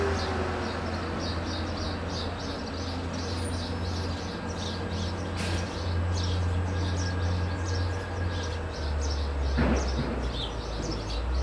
Dorchester South train station, Dorchester, Dorset, UK - Train station platform.
Sitting under the metal shelter on Platform 1 at 7am. Baby sparrows making a noise, two women chatting about 20 feet to the right. Builders are working on the Brewery Square development behind; you can hear the machinery, banging, reversing beeps. A train from London Waterloo to Weymouth pulls up at platform 2, then leaves.
7 June 2016